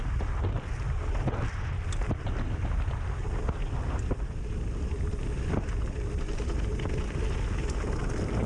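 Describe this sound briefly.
Heavy wind buffeting on the microphone during a gravel-bike descent, over the steady crunch of tyres on loose gravel and frequent small rattles and clicks as the bike bounces over stones.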